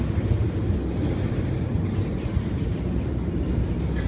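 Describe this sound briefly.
Freight train's flatcars, loaded with truck trailers, rolling slowly past: a steady low rumble of wheels on rail.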